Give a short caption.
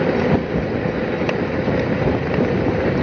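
Wind buffeting the microphone of a moving vehicle, over the steady running and road noise of the vehicle itself; uneven and gusty throughout.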